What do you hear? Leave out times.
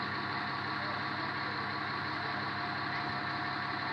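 Star fire truck's diesel engine idling steadily.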